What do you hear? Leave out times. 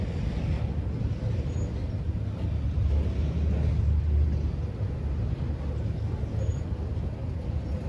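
Norfolk Southern train: a steady low rumble that swells and eases a few times.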